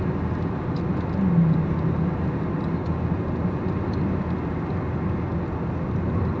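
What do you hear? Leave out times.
Steady road and engine noise inside the cabin of a car moving at highway speed.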